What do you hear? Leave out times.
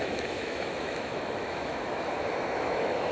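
Traffic noise from cars passing close by on a multi-lane highway, heard through a bicycle helmet camera with wind on its microphone.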